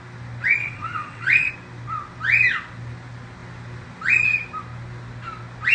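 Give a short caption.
Cockatiel calling non-stop in protest at being kept in its cage for the night.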